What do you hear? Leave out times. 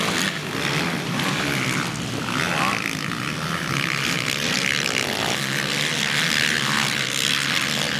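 Racing quad bikes' engines revving hard as they run over the track's jumps, the note rising and falling with the throttle.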